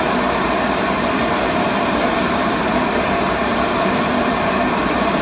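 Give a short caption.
Propane bench torch (a Lopet burner set to a focused flame) burning with a steady hiss while a glass bead is worked in it.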